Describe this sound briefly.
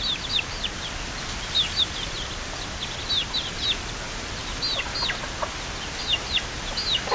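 Chicks peeping over and over in short, high, falling notes, with occasional lower clucks from the adult chickens.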